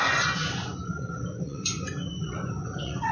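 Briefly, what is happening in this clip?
Olive oil poured from a glass bottle into a frying pan.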